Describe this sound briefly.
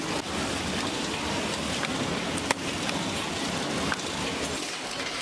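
Flow-wrapping packaging machine running.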